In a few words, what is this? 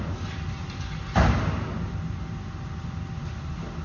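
kitchen clatter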